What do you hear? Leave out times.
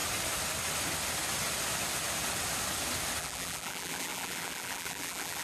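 A low, wide waterfall, about 3 m high and 20 m across, made of many thin strands of water falling over a mossy rock face into a shallow pool, splashing steadily.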